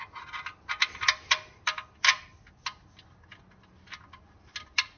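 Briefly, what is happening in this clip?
Sump drain plug being threaded back into a Toyota Corolla's steel oil pan by hand.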